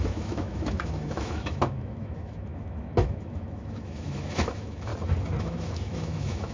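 Cardboard box and plastic bag rustling and crinkling as a plastic-wrapped fan is pulled out of its box, with three sharp knocks, the loudest in the middle.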